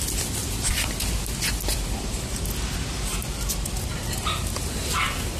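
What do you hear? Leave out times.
Yorkshire terrier puppies at play, scuffling, with a scatter of short sharp sounds.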